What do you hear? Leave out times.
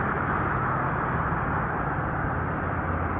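Steady road traffic noise from vehicles passing below, with a low engine hum underneath.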